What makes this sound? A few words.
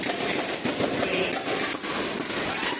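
crowd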